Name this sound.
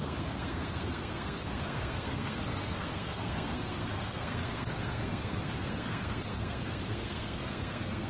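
stream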